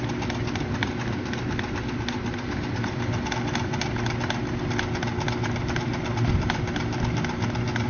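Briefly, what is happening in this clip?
Pfaff 1222E electric sewing machine stitching fabric at a steady speed: an even motor hum with a fast, unbroken clatter from the needle mechanism.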